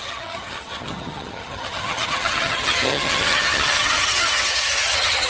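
Radio-controlled racing hydroplanes running flat out across the water: a high motor whine mixed with the hiss of hulls and spray, louder from about two seconds in.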